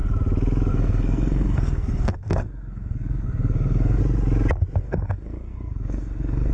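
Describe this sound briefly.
Off-road motorcycle engine running over a rocky trail, its revs rising and falling with the throttle.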